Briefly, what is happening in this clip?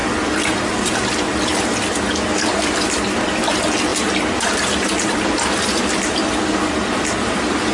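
Water running and trickling steadily into a bubble-bath-filled bathtub, with small splashes and clicks scattered throughout.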